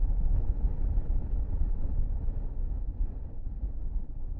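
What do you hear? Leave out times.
Honda Forza 125 scooter under way.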